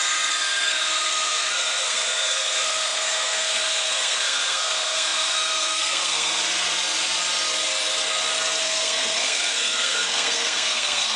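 Angle grinder motor running steadily with a dense grinding hiss. Near the end its whine starts to fall as it spins down.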